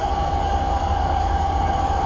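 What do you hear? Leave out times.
Diesel locomotives approaching: a low engine rumble with a steady whine that grows gradually louder as the train draws nearer.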